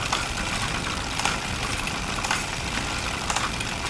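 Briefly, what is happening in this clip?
Pathescope Baby hand-crank 9.5 mm film projector running, its mechanism giving a steady stream of fast clicks as the film is cranked through the gate.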